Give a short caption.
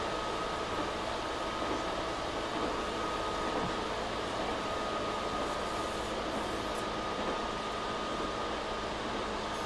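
Tobu 6050 series electric train heard from inside the carriage, running at a steady speed: an even rumble of wheels on rail with a few steady whining tones over it.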